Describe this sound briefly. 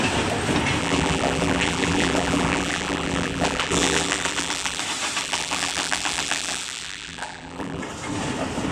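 Automatic wire mesh welding machine running: a steady mechanical clatter with a hiss over it, as the wire is fed, spot-welded and the mesh pulled through.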